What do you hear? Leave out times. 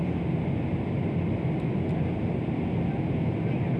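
Steady airliner cabin noise in cruise flight: the even, deep hum of engines and airflow heard from a passenger seat, unchanging throughout.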